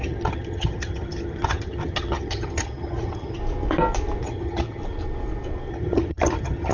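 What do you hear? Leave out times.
Close-miked chewing of chicken curry and basmati rice, with frequent wet lip smacks and mouth clicks. Fingers also squish and mix the curried rice.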